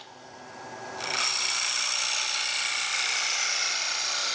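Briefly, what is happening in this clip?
Turning gouge cutting into a small wooden bowl spinning on a wood lathe, hollowing it out.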